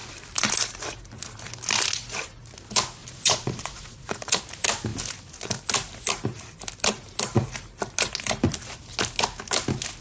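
Thick slime being kneaded, pressed and pulled apart by hand, giving sticky crackles and small pops at irregular intervals, a few each second.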